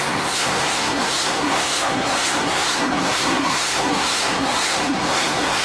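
1966 Honda RC149's 125 cc air-cooled five-cylinder four-stroke racing engine, running loud on a stand. The throttle is blipped about once a second, so the pitch falls and climbs again with each blip.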